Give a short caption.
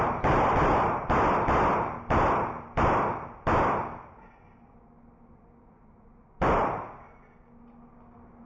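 CZ 75 Shadow pistol fired in strings of rapid shots, with pauses between the strings. The shots are loud enough to overload the microphone.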